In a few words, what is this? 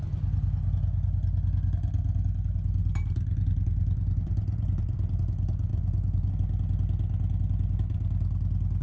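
motorcycle exhaust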